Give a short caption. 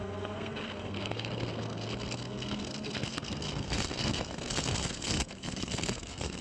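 Onboard sound of a Caterham Seven race car's four-cylinder engine pulling hard, with strong wind buffeting on the open car.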